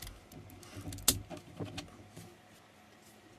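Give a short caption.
Plastic LEGO-compatible bricks clicking and rattling as pieces are handled and pressed together, in irregular sharp clicks.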